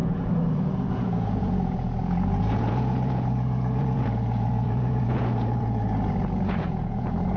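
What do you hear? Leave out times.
Chevrolet C8 Corvette Stingray's 6.2-litre V8 through a Corsa Xtreme exhaust, driven. The engine note climbs and falls again and again as the car speeds up and slows through the gears.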